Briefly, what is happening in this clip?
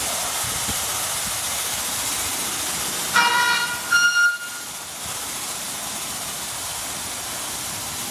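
Ryko SoftGloss Maxx 3 automatic car wash spraying water over a car, a steady loud hiss.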